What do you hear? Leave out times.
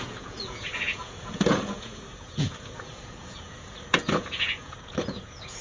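Metal ladle stirring leaves and mushrooms in a steel pot of broth.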